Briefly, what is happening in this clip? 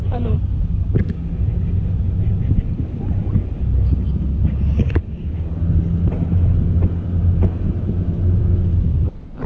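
Engine and road noise inside a passenger van driving along a road: a steady low rumble with the engine note rising and falling as it changes speed.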